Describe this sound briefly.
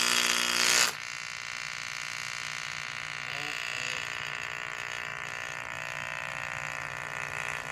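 Altec Lansing foam-surround subwoofer driver being overdriven to destruction, blaring loud distorted sound with steady buzzing tones while its cone flaps.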